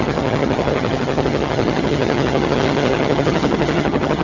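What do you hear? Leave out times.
Helicopter running steadily: a continuous mechanical hum with several steady tones.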